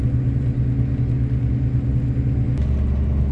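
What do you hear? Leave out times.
Diesel regional train running, heard from inside the carriage: a steady engine drone under the rolling noise.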